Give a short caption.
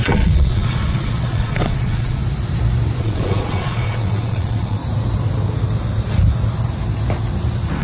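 Outdoor ambience: a steady high-pitched insect drone, with a low rumble underneath. A few knocks and thumps.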